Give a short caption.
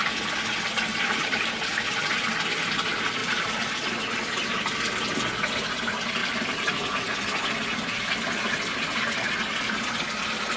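Steady, continuous rush and splash of moving water in a goldfish pond.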